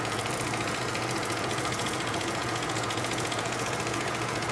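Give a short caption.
16mm film projector running: a steady mechanical whir with a fast, even clatter from the film transport.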